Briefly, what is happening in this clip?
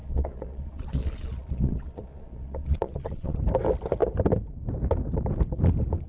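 Water splashing and sloshing beside a kayak while a hooked snook is played and reeled in, over a steady low rumble of wind and water.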